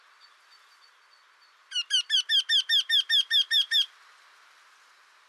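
Eurasian wryneck singing. Starting about one and a half seconds in, it gives a run of about a dozen evenly spaced, ringing notes, about five a second, lasting about two seconds. Each note rises and then falls slightly in pitch.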